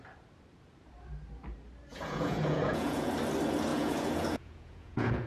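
Overhead shower head running, water spraying onto tile for a couple of seconds and then cutting off abruptly; before it a few faint knocks, and about half a second after it a single short, loud thud.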